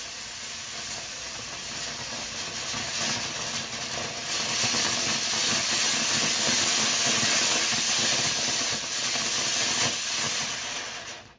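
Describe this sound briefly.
Jumbo brand Snow Fountain firework spraying sparks with a loud, steady hiss.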